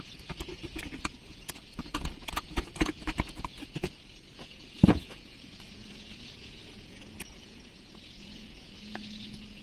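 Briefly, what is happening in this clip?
Scattered light metal clinks and knocks of engine parts being handled and set down while a Yamaha 40 hp two-cylinder outboard powerhead is assembled.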